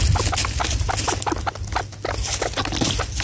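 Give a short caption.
Helmeted guineafowl pecking seed off wooden stumps: a rapid, irregular patter of beak taps and clicks on the wood and seed.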